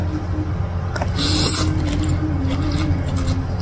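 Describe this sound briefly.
Close-miked eating sounds: a fork and spoon clicking against the plate as fried instant noodles are lifted.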